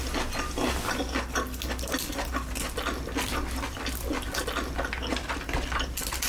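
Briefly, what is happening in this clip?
Close-miked eating sounds: wet chewing of saucy noodles and chicken.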